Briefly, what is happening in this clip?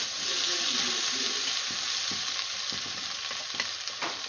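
Uncooked rice grains sizzling and being toasted in oil in a metal pan, stirred and scraped with a wooden spoon.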